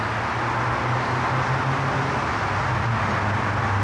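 A steady low mechanical hum, edging slightly louder toward the end.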